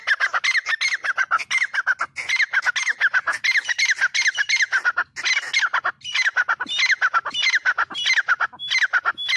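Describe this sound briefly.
Grey francolin calling loudly.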